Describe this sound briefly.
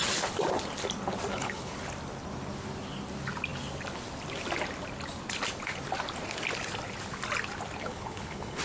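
Liquid trickling and pouring.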